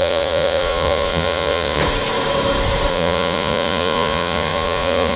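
Fishing boat's engine running steadily, a constant drone with a steady hum.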